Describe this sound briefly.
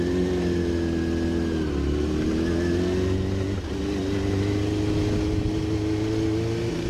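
2007 Kawasaki ZX-6R's inline-four with an Akrapovič Evolution exhaust, heard from on the bike, revving up and down with the throttle.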